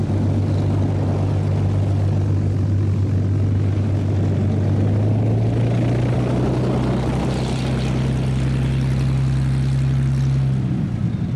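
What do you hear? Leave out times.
Rolls-Royce Merlin III V12 engine of a Hawker Hurricane Mk.I running at low power while the fighter taxis, propeller turning.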